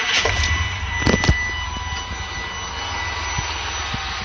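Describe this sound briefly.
Pickup truck engine started with the key.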